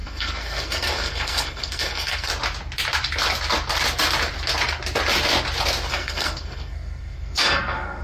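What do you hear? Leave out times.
Plastic packaging crinkling and rustling as it is handled and unwrapped, with many small clicks.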